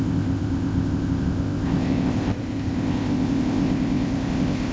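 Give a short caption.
A boat's outboard motor runs steadily while under way.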